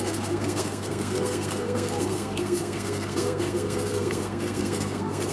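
Wide flat watercolour brush scrubbing and swirling paint in a plastic palette: a faint, irregular bristle rubbing, over a low steady hum.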